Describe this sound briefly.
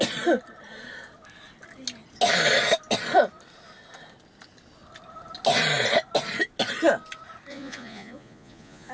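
People talking in Nepali over a meal, with several louder bursts of voice and scattered small clicks and knocks between the words.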